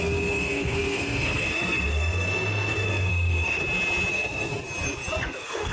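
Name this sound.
car polisher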